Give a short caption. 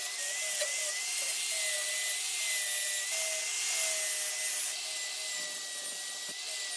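Angle grinder grinding steel angle iron: a steady hiss of disc on metal over the motor's high whine.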